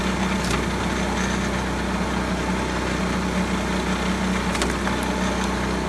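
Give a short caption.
Small gas engine running steadily as it drives a pitman-arm log splitter, with a few sharp cracks and splintering as firewood logs split.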